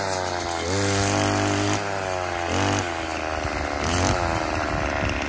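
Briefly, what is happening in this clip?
Backpack petrol brush cutter running and cutting tall grass, its engine revving up and falling back again and again as the blade bites into the grass.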